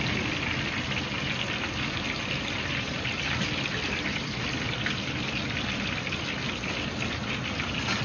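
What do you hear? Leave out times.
Starch-coated firm tofu deep-frying in a wok of oil: a dense, steady crackling sizzle, with a few sharp clicks.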